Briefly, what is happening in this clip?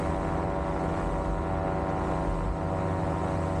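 Paramotor trike's engine and propeller running steadily in flight.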